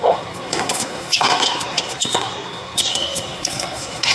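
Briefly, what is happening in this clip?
Tennis ball struck back and forth with racquets in a rally on a hard court.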